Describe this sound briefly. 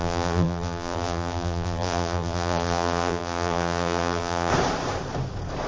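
Hurricane wind and heavy rain beating on a moving car, heard from inside the cabin, with the car's engine and road noise underneath. The rush swells and fades in gusts, with a few sharp knocks on the body.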